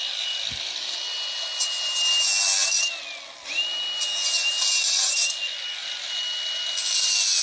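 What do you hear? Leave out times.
A small cordless power tool cutting through wire fencing: a steady high motor whine that sags in pitch each time it bites.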